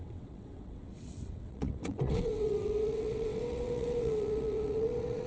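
Christ Aquatus Prime car wash gantry: a few clunks about one and a half seconds in, then its electric motor starts and whines steadily at a slightly wavering pitch, as the gantry moves on its rails. The whine cuts off suddenly near the end.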